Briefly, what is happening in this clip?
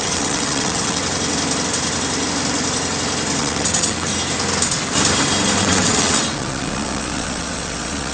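Engine of a Go-Ahead London single-deck bus (WS116), heard from the passenger cabin, running with a steady hum under rattles of the bus body.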